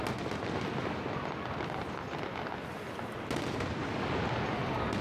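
Aerial firework shells bursting: sharp bangs, the loudest about three and a half seconds in and two close together near the end, with smaller pops in between over a continuous low rumble.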